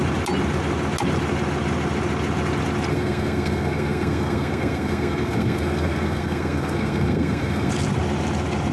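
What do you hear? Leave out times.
Borewell drilling rig's engine idling steadily, with scattered light clicks and taps over it.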